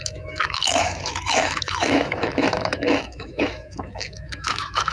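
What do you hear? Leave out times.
Crispy snacks being bitten and chewed.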